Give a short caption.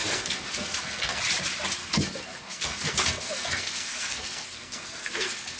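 Siberian husky puppy whining and yowling in low, cooing calls during a bath, over continuous water noise with sudden splashes and knocks.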